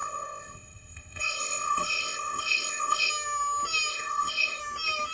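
Toy robot cat meowing: one long falling meow, a short pause, then a quick run of short falling mews, about two or three a second.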